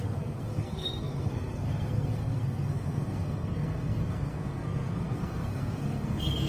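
Steady low rumble of road traffic, with a brief high-pitched squeal starting about a second before the end.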